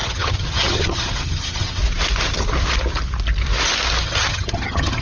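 Rustling and crackling of someone pushing on foot through nipa palm fronds and brush, with many short snaps and a louder rustle about four seconds in, over a steady low rumble.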